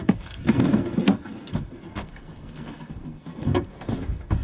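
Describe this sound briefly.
Irregular knocks, bumps and rustling from a fish and a baited fishing rig being handled in a small plastic boat.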